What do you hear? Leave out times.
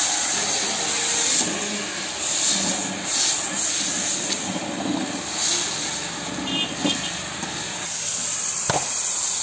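Pressure-washer foam lance spraying snow foam onto a car.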